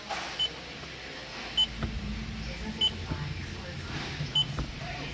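Factory sat nav touchscreen beeping as its buttons are pressed: four short, high beeps spread over several seconds, over a low hum.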